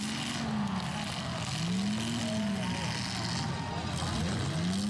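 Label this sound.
car engine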